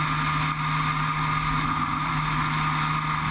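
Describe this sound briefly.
Sports racer's engine heard onboard, holding steady revs for most of the stretch.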